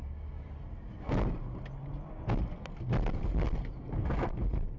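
Car collision heard through a dashcam microphone inside the car: low engine and road rumble, then a loud impact about a second in, followed by several more loud bangs and crunching over the next three seconds.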